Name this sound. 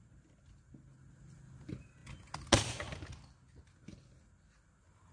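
BB gun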